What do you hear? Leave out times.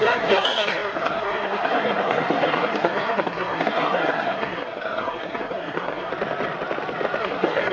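Trotting horses' hooves clattering rapidly on a dirt track as harness-racing sulkies go by, with crowd shouting mixed in.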